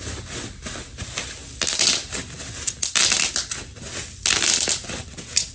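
White packing material crinkling and rustling as it is handled and crumpled in the hands, in irregular crackly bursts that get louder from about one and a half seconds in.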